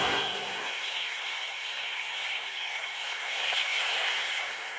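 Avanti West Coast Class 390 Pendolino electric train passing at speed: a loud, steady rush of wheels on rail with a high hiss. The low rumble drops away about half a second in, while the high rushing carries on.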